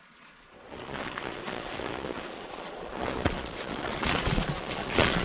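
Fabric of a protective bee suit rustling as it is pulled on. It starts about half a second in, with a few sharper knocks and clicks in the second half.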